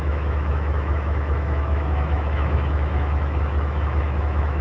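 Diesel-electric freight locomotives EL63 and GL108 idling: a steady low drone.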